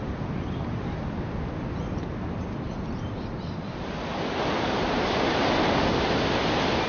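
Low wind rumble with a few faint bird chirps, then, about halfway through, surf breaking on a rocky shore swells in and becomes the loudest sound, staying at a steady wash.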